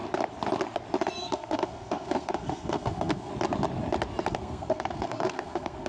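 Fireworks display firing: a dense, irregular run of sharp bangs and crackles, several a second, as a row of small shells bursts together.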